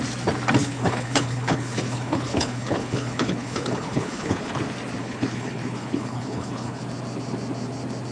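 Cow-drawn cart loaded with hay bales rattling past, with an irregular clatter of knocks and creaks from the cart and the animals that dies away about four and a half seconds in. A steady low hum runs underneath, and a fast, high ticking comes in during the second half.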